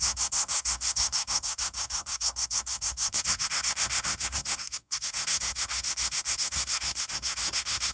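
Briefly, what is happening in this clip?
Sandpaper rubbed back and forth over the rusty steel blade of an old pocket knife, a fast, steady scratching to scour off rust and grime.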